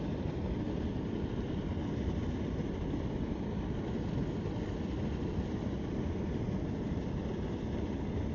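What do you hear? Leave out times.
Steady rushing of water pouring from a concrete spillway pipe and splashing into a creek pool.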